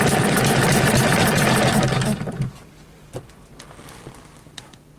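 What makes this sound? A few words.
model engine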